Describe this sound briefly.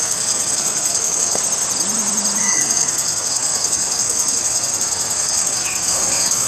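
Steady high-pitched trilling of insects, cricket-like, running without a break.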